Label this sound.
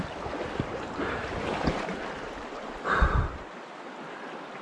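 dirt bike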